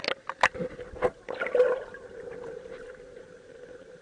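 Pool water splashing and gurgling over a waterproof action camera as it dips through the surface, with several sharp splashes in the first two seconds. After that comes the muffled, steady hum of the camera underwater.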